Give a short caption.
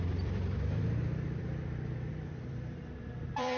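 A passing vehicle's engine rumbles loudly and fades.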